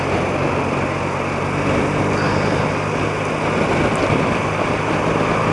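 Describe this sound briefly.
A 30-year-old BMW motorcycle's engine running steadily at cruising speed, with the rush of wind and road noise over it.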